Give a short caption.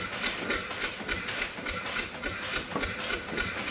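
A 10-horsepower steam engine running under steam, its exhaust beating in a fast, even rhythm over a steady hiss of escaping steam, some of it from a leak.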